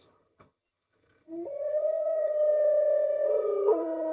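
Wolf howl: a long, steady held howl begins about one and a half seconds in and shifts pitch about four seconds in.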